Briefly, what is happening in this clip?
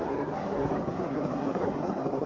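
Steady road noise of a car cruising at highway speed: tyres on concrete pavement and wind, an even noise that holds level throughout.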